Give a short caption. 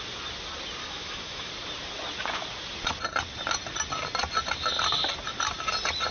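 Small birds chirping in short repeated notes over a faint steady outdoor background, with scattered knocks.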